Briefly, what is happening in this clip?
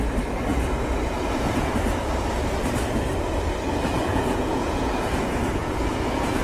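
Long container freight train hauled by a Siemens ES64 electric locomotive passing at speed, with a steady clickety-clack of wheels over rail joints.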